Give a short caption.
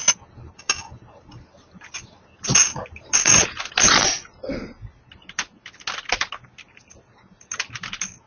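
Computer keyboard typing: irregular, scattered key clicks.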